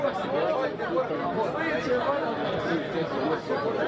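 A crowd of spectators chattering: many overlapping voices at once, with no single voice standing out.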